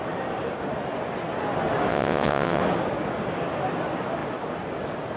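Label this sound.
baseball crowd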